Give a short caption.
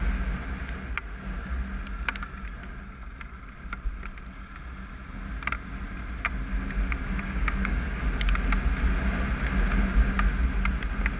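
Triumph Tiger 955i's inline-three engine running at road speed on a gravel road, heard from a bike-mounted camera with a deep rumble of wind and tyre noise and scattered sharp clicks.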